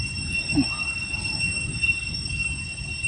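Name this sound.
monkey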